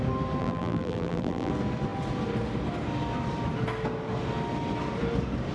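Haunted-house ride car rumbling steadily along its track, with sustained tones that shift in pitch over the rumble.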